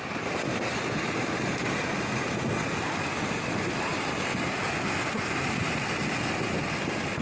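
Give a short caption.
Ground fountain fireworks spraying sparks.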